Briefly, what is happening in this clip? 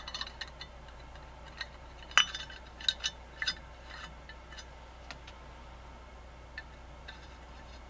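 Small metal carburetor parts clicking and clinking against each other as a Stromberg 97 carburetor's float and hinge pin are fitted into its body by hand.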